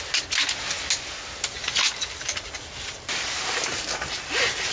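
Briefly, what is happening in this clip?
A lightweight folding camp chair being assembled: scattered clicks and knocks of its aluminium poles and hub, with the rustle of the nylon seat being pulled over the frame.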